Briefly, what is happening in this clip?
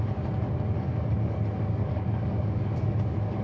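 Cummins ISL9 straight-six diesel engine of a NABI 40-SFW transit bus running steadily, heard from the rear seats close to the engine, with a low drone and a steady higher tone at an even level.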